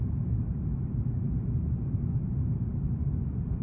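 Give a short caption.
Steady cabin noise inside an Airbus A330-300 airliner on its descent to land: a low rumble of jet engines and airflow, unchanging throughout.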